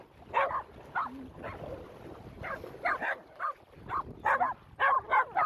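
A dog barking excitedly in play, short high barks and yips: a few scattered ones, then a quick run of them in the last couple of seconds.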